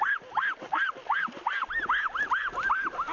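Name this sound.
animal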